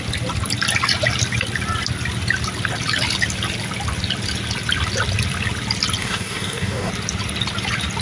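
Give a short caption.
Hybrid magur catfish crowded at the water surface while feeding, a faint continuous patter of small wet splashes, drips and clicks as they thrash and gulp.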